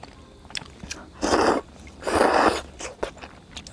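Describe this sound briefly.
A person eating starch noodles (粉條) from a bowl.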